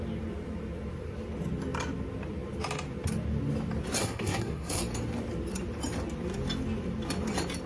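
Irregular light clicks and taps of small objects being handled on a workbench, the loudest about five seconds in, over a steady low hum.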